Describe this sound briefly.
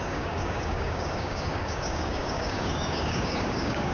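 Outdoor ambience.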